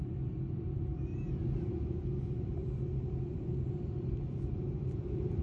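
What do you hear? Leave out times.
Airliner's jet engines heard from inside the cabin, a loud, steady rumble with a low hum.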